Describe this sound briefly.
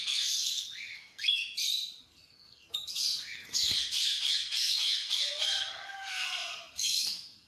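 A flock of cockatiels chirping and calling in repeated bursts.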